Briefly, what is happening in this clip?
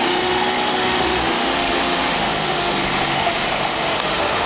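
A 1985 Pontiac Fiero's engine running steadily just after starting.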